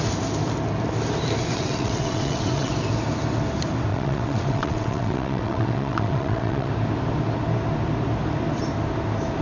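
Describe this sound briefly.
Tamiya CR-01 radio-controlled crawler's electric motor and gearbox running steadily as it crawls up loose rock, with a few faint clicks.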